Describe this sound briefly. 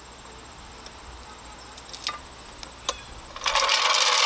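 Wind rumbling on the microphone, with a few faint clicks.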